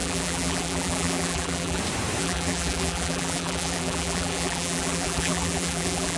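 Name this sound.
rain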